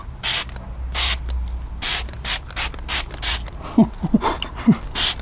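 Hand trigger spray bottle squirting fallout remover onto an alloy wheel: about a dozen short hissing sprays in quick, uneven succession. There are two brief vocal sounds about four and five seconds in.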